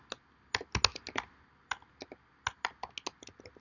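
Typing on a computer keyboard: sharp key clicks in quick, irregular runs with short pauses between them.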